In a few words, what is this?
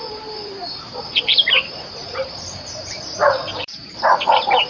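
birds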